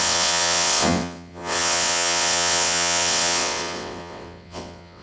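Electric wheel drive motors of a remote-controlled lawn mower spinning its raised wheels, with a steady whirring noise. They stop briefly about a second in with a low thump, run again, then wind down and stop near the end.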